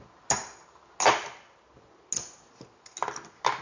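Casino chips clacking together as they are picked up off the craps layout and set into the chip rack: a few sharp clacks about a second apart, then a quicker run of small clicks near the end.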